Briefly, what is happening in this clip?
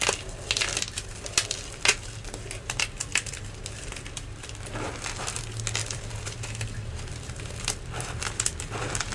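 Hands snapping and crushing blocks of Nexo chalk.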